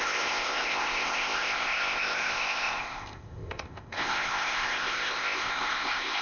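Cordless electric ratchet running in two long runs of about three seconds each, with a short pause between, as it spins out the already loosened front brake caliper bracket bolts.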